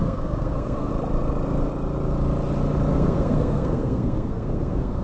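Motorcycle engine running steadily under way, with continuous wind and road noise on the rider's microphone.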